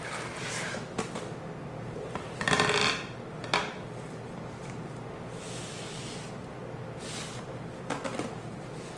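Hands handling a cardboard mailing tube and rolled photo backdrops: scattered knocks and clicks with bursts of rustling and sliding as the rolls are drawn out. The loudest rustle comes about three seconds in.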